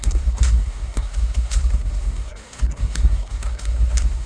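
Computer keyboard typing: scattered single keystrokes, a few a second in short runs, over a low rumble.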